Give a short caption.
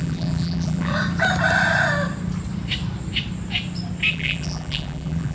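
Bird calls.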